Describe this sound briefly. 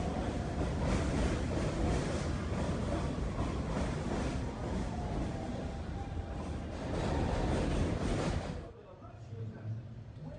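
New York City Subway train pulling into an elevated station.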